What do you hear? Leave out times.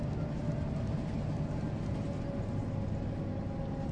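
Mercedes-Benz O405 city bus's inline-six diesel engine running under load, its pitch slowly rising.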